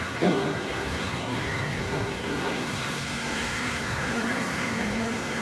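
Steady machine drone and hiss with several faint steady tones running underneath, broken by one short knock about two-thirds of half a second in.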